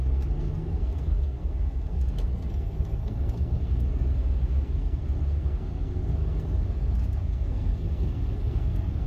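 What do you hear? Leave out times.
Cabin sound of a 2001 Suzuki Swift's 1.3-litre four-cylinder with tyre rumble on a slushy road.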